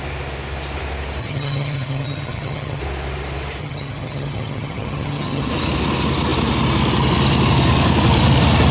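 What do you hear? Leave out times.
Class 47 diesel locomotive approaching and passing close by.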